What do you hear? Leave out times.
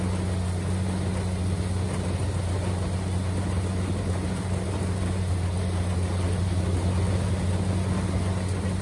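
Kubota DC-70 Plus rice combine harvester working through standing rice: engine and threshing machinery running at a constant, even drone with a steady low hum, while the header cuts the crop.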